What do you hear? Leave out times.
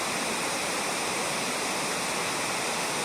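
Steady rush of a clear mountain river flowing over a shallow gravel bed.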